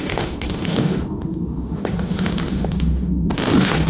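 Plastic wrapping on a rolled diamond-painting canvas crinkling and crackling as the roll is handled, with scattered sharp clicks. It goes quieter a little past a second in, then the crinkling grows denser near the end as the roll is moved.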